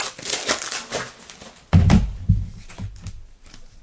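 Trading cards and their plastic wrappers rustling as they are handled. About two seconds in comes a sudden loud thump, like something set down hard on the table, followed by a few softer knocks.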